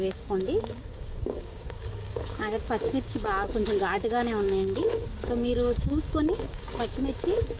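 Sliced onions, whole spices and green chillies sizzling in hot oil in a clay pot while a wooden spatula stirs them, with a voice talking over the frying.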